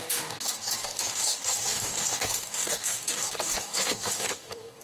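Airsoft gunfire: fast, irregular clicking, with one sharper, louder snap about three seconds in.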